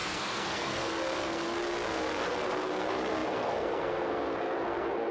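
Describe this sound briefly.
Top Fuel dragster's supercharged nitromethane V8 at full throttle through the launch and run, a very loud, crackling blast that eases slightly as the car pulls away down the strip.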